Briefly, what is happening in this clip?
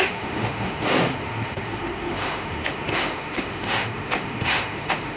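Small magnetic balls clicking and snapping against each other as sheets of them are handled and pressed together, a string of irregular sharp clicks with softer rattling and rustling between them.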